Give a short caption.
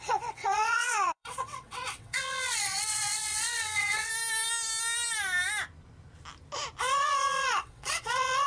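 Baby crying hard: long, wavering wails broken by short, gasping cries and catches of breath.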